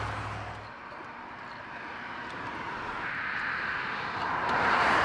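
Highway traffic passing close by: a vehicle swells past, loudest about four and a half seconds in, then fades. Before it, a low engine drone cuts off abruptly about half a second in.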